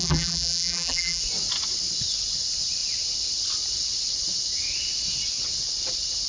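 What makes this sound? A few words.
insects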